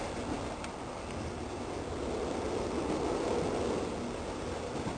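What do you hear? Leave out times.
Moving passenger train heard from on board.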